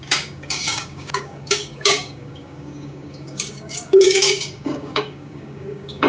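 Kitchen utensils and dishes clinking and knocking together in a string of separate strikes, the loudest about three and a half seconds in, over a steady low hum.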